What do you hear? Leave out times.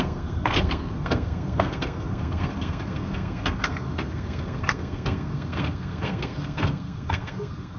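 Narrow-gauge train running: a steady low rumble with irregular clicks and knocks.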